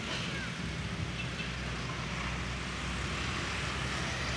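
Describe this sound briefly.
Steady low hum of an engine running nearby, with road-traffic noise around it.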